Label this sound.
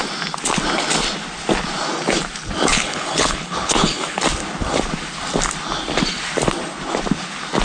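footsteps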